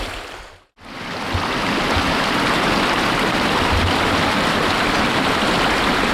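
River water running: a steady rush. It cuts out briefly about half a second in, then fades back in and holds steady.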